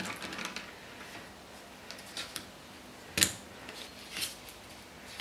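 Scattered small clicks and brief paper rustles as felt-tip markers and a paper card are handled, with one sharper click about three seconds in.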